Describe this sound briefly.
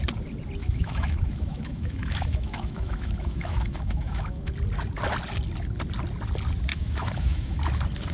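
Hands splashing and sloshing in shallow muddy paddy water, with many small irregular splashes and trickles, over a low steady rumble.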